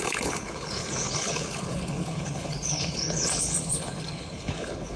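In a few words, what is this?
running water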